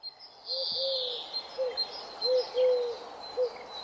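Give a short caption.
A dove cooing in a repeated phrase of short and drawn-out low notes.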